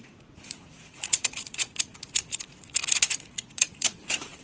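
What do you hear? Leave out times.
Irregular light clicks and metallic taps of parts being handled and fitted on a stainless-steel feeder machine during assembly.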